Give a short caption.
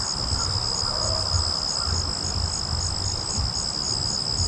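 Steady chorus of crickets or similar insects: a high continuous trill with a fast, even pulsing above it. A few faint, short calls sound in the distance now and then.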